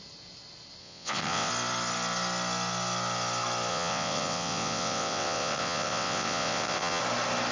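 Goodman DSZC18 heat pump's Copeland scroll compressor kicking on suddenly about a second in, then running with a steady hum. It is a very quick, quiet start with no laboring, helped by a newly fitted 5-2-1 hard start kit.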